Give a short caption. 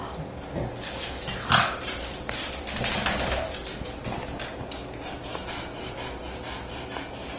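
A Chihuahua's breathing noises and the sounds of her moving on a wooden floor.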